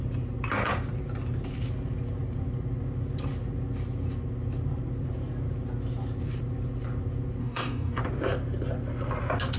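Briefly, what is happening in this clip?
A metal spoon and small glass bowls clinking, with knocks on a stone countertop.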